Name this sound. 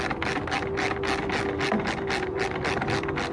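ratchet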